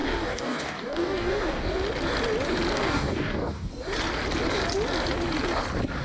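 Mountain bike descending a downhill trail at speed: steady wind rush and tyres rumbling and rattling over the dirt, with a brief lull about three and a half seconds in.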